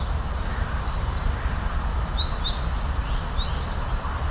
Kwartelpad, Den Haag, Nederland - Great Spotted Woodpecker
The sound of a Great Spotted Woodpecker.